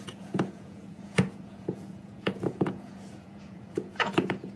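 Scattered light knocks and taps, about ten in all with a quick cluster near the end, from kitchen handling as cubed butter is dropped into a mixer bowl. A faint steady hum runs underneath.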